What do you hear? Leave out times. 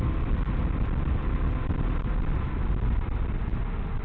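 Motorcycle riding in traffic, heard through heavy wind rumble on a helmet-mounted camera microphone. The engine's pitch falls as the bike slows.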